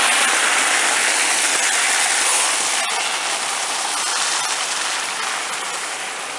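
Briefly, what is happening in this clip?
Tyre hiss of a car passing on a wet, slushy road.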